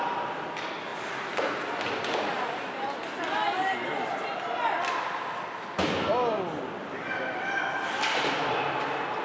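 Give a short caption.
Ice hockey game sounds in a large rink hall: sharp clacks and thumps of sticks, puck and players hitting the boards, under many spectators' overlapping indistinct shouts.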